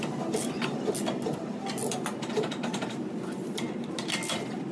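Hand ratchet wrench clicking in quick, irregular runs as bolts are turned at a car's front wheel hub, over a low steady background hum.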